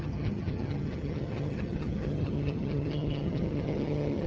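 Passenger train coaches rolling slowly out of a station, with a steady low rumble and a quick, irregular run of metallic clicks from the wheels on the track.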